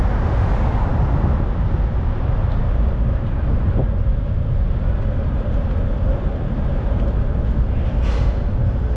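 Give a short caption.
City traffic noise with a steady low rumble of wind on the microphone of a moving bicycle.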